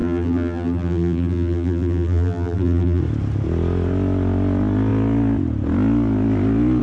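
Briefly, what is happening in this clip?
2004 Honda TRX450R quad's single-cylinder four-stroke engine revving up and down over and over as it is ridden hard along a dirt track, with the throttle opened and closed through the turns and rises.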